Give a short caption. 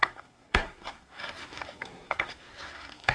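Hard plastic toy parts being handled and pressed together as the rear railing of a Hasbro Tatooine Skiff is fitted into its deck: a run of small clicks and taps.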